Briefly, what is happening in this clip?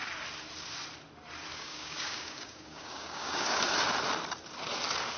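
Skis carving turns on hard-packed snow.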